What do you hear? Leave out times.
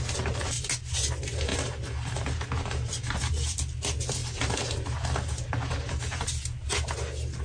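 Dyed gym chalk blocks being crushed by hand: continuous dry crunching and crumbling, with a few sharp snaps as chunks break, over a low steady hum.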